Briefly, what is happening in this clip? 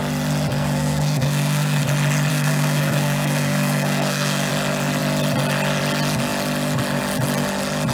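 Big engine held at high, steady revs under full load as a tube-frame buggy and a lifted truck pull against each other in a tug-of-war, wheels spinning in the dirt. The engine note stays at one pitch with no let-up.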